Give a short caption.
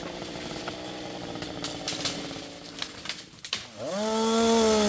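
Two-stroke chainsaw running at high speed.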